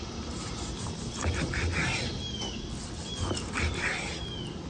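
A kitchen knife slicing through a cooked ribeye on a wooden cutting board, the blade tapping the board twice. Faint short bird chirps sound in the background.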